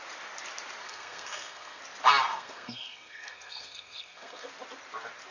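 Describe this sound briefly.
Outdoor ambience.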